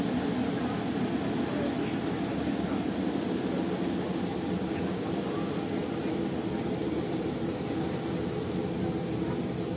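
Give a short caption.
Passenger train running along the line, heard from on board.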